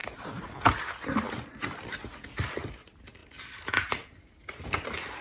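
Pages of a paperback picture book being turned and handled: faint, irregular paper rustling with a few sharper clicks.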